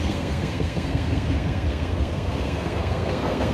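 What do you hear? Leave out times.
Freight train cars rolling past at close range, gondolas giving way to tank cars: a steady rumble of steel wheels on rail with a continuous clickety-clack.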